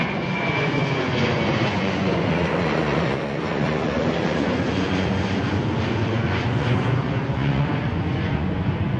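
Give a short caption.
Twin-engine jet airliner flying low overhead.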